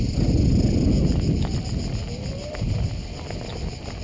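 A steady, high-pitched insect chorus over a low, uneven rumble that is louder in the first second or two.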